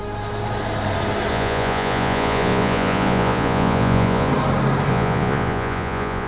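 A large motor vehicle driving past: engine and road noise swell to a peak midway and then fade away.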